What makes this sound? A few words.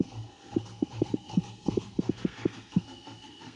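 phone typing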